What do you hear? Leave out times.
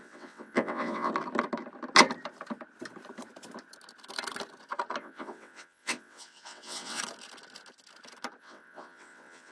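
Metal parts clinking, knocking and rattling as a BC Racing rear coilover shock is handled and offered up to the rear axle mount.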